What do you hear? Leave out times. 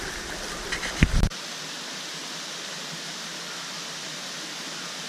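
Forest stream running over rocks, a steady rush of water.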